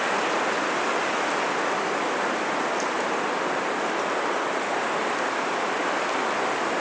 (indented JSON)
{
  "title": "Gotska Sandön, Sweden - Trees creaking",
  "date": "2016-10-20 09:35:00",
  "description": "A set of recordings made in one autumn morning during a work stay in the northwest coast of the uninhabited island of Gotska Sandön, to the east of Gotland, Sweden. Recorded with a Sanken CSS-5, Sound devices 442 + Zoom H4n.\nMost of the tracks are raw with slight level and EQ corrective adjustments, while a few others have extra little processing.",
  "latitude": "58.39",
  "longitude": "19.20",
  "altitude": "17",
  "timezone": "Europe/Stockholm"
}